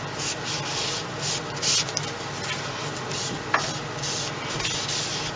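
A stain-soaked cloth rag rubbing wood stain into a wooden rifle stock, in a series of short swishing strokes. A sharp click comes about three and a half seconds in.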